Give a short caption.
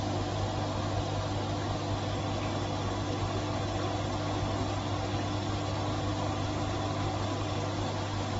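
AEG Öko-Lavamat 88840 front-loading washing machine filling with water for its rinse: a steady low hum with the even rush of water pouring into the drum.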